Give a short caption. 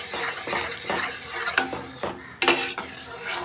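Kitchen sounds of a spoon or other utensil stirring and scraping in a pot or bowl, with clinks of cutlery and dishes.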